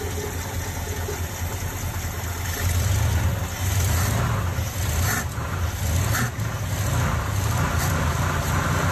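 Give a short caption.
1969 Ford F250's V8 running on an Edelbrock four-barrel carburetor while its idle mixture screws are turned.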